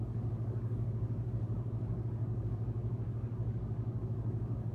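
A steady low hum with a rumble beneath it, unchanging throughout.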